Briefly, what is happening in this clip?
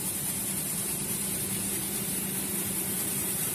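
A 5XZ-8 gravity separator running while sorting shelled corn: a steady hiss of kernels shaking and sliding across its vibrating, air-blown deck, over a steady low hum.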